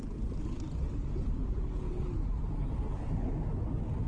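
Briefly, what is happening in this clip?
Car driving along a road at a steady pace, heard from inside the cabin: a steady low rumble of road and engine noise.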